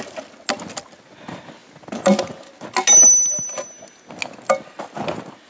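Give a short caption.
A log dropped from the shoulder onto a sleigh load of logs.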